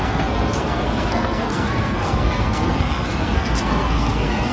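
Steady city traffic noise: a continuous low rumble of vehicles with no single event standing out.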